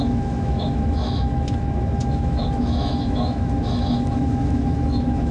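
Freight train running along the line, heard inside the locomotive cab: a steady low rumble with a constant hum, and faint brief high chirps coming and going every second or so.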